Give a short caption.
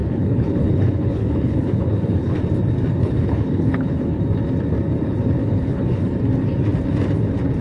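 Cabin noise of an Airbus A320-216 rolling along the runway on the ground, heard from a window seat over the wing: a steady low rumble of the CFM56 jet engines and the airframe, with a few light knocks from the wheels.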